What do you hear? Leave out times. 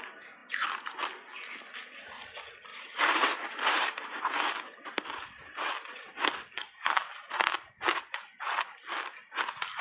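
Close-miked crunching and chewing of ice coated in matcha powder: a run of sharp crunches.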